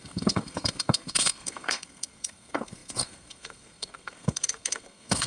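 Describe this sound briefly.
Small metal engine parts clicking and clinking as they are handled, with the cylinder head and rocker arm pieces knocked and set down on a workbench; light irregular clicks.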